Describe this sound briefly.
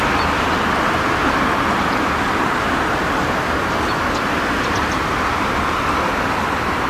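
Steady outdoor background noise at the water's edge, like wind and distant traffic.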